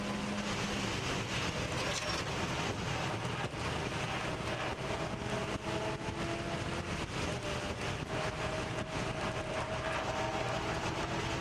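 Mazda Miata race car's four-cylinder engine at full throttle, heard from inside the stripped, roll-caged cabin. The engine note climbs steadily through the revs and drops back several times as the driver shifts gears.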